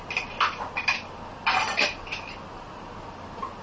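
A handful of short, sharp plastic clicks and knocks over about two seconds, from microcentrifuge tubes and the lid of a benchtop microcentrifuge being handled.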